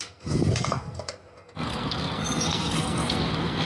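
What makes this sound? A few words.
ambient noise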